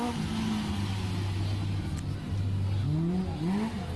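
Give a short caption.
Remote-control car's engine revving up and down, in two spells of rising and falling pitch over a steady low hum, with the hiss of rain on wet tarmac.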